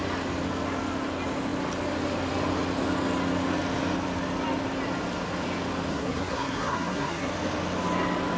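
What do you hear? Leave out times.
Sightseeing cruise boat's engine running with a steady low drone, with faint voices behind it.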